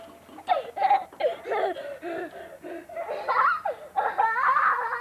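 Young children laughing: a run of short bursts, then a longer, louder stretch about halfway through.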